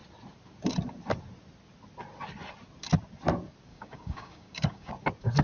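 Claw-type oil filter wrench clicking and knocking against a spin-on oil filter, about seven sharp, irregular knocks, as the tight filter is worked loose.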